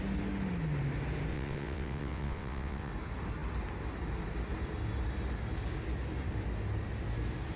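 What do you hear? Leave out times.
Street traffic and a CN freight train crossing a bridge overhead.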